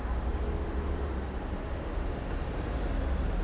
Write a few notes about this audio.
a slow walk through stefan rummel's sound installation, 'within the range of transition', which is placed in a passageway between a quiet courtyard and maribor's main square. recorded quasi-binaurally.